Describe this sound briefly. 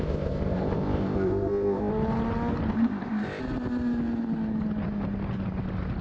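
Kawasaki ZX-10R's inline-four engine at speed on track.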